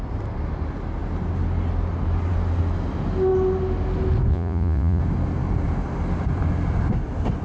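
Iarnród Éireann 29000 Class diesel multiple unit running in, its diesel engines giving a low steady rumble that grows louder as it approaches. About three seconds in, a brief steady tone sounds for about a second. Near the end the wheels click over rail joints and points.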